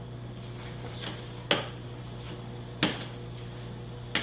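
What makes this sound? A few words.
cooking pot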